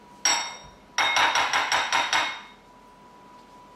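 Metal spoon knocked against the rim of a ceramic bowl: one sharp clink, then a quick run of about seven ringing taps, knocking sour cream off the spoon into the dressing.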